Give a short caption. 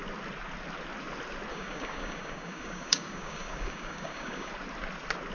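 Steady rush of running water, with three sharp clicks.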